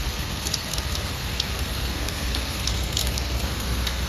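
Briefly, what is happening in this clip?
Steady rain falling on wet rock and foliage, an even hiss with scattered sharp ticks of individual drops.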